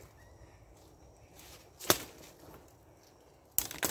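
Sharp slashing strikes of a blade hacking through jungle undergrowth to clear a path: one about two seconds in, then a quick run of three near the end.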